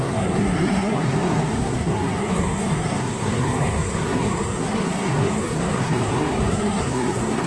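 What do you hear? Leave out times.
Boeing 747-8F's GEnx-2B jet engines idling: a steady rush with a high whine over a lower hum.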